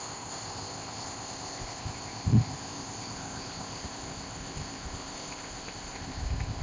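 A steady, unbroken high trilling of insects in the grass. There is a single low thump about two and a half seconds in and low rumbling near the end.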